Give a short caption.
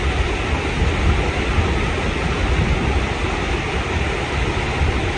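River water rushing steadily, an even, unbroken flow.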